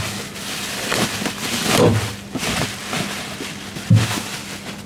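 Bubble wrap rustling and crinkling as it is pulled off a box, with a few sharp clicks from the handling; the rustling dies away over the last couple of seconds.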